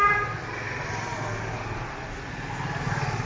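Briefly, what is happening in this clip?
Street traffic: a vehicle engine running close by.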